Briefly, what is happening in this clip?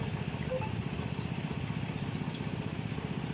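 A small engine running steadily at an even idle.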